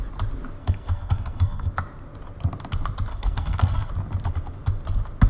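Typing on a computer keyboard: a run of irregular keystrokes, with one louder stroke near the end.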